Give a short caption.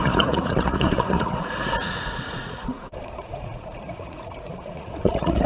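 A scuba diver breathing through a regulator underwater.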